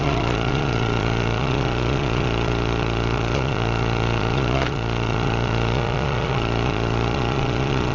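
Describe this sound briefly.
Champion 27-ton hydraulic log splitter's small gas engine running steadily.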